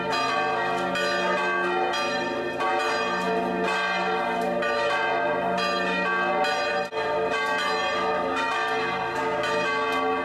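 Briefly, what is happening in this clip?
Church bells pealing continuously, struck in quick succession, so that many ringing tones overlap without a break.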